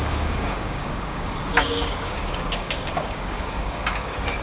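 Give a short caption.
Steady low engine rumble.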